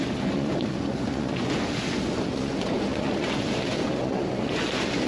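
Strong storm wind buffeting the microphone in a loud, steady rush, with water sounds from the boat in rough water beneath it.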